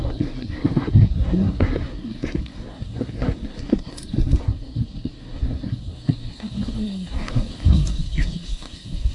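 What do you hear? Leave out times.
Footsteps and knocks close to a body-worn camera while walking a dog on a leash along a sidewalk, uneven and continuous, with a few sharper clicks, over a steady high-pitched background hiss.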